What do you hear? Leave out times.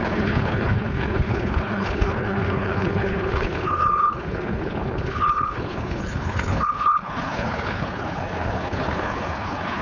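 Bicycle tyres humming on asphalt while riding, under steady road and traffic noise.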